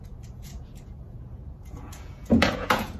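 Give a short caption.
Irregular clicks and light clatter of small tools and electrical parts being handled during panel wiring.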